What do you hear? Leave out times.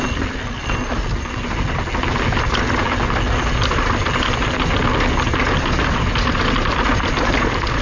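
Mountain bike riding fast down a dirt trail: tyres crunching over the dirt and the bike rattling in quick clicks, under wind rushing over the camera microphone.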